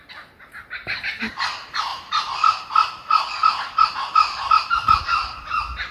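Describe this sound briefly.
Kookaburra laughing call.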